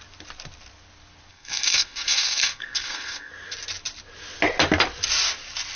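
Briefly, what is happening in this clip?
Blackened stainless steel chainmail rings clinking and jingling as a maille patch and loose rings are handled and linked, in several short bursts with small clicks in between.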